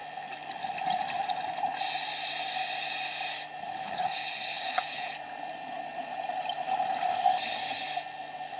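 Scuba diver breathing through a regulator underwater: three bursts of exhaled bubbles, about a second each, over a steady hum.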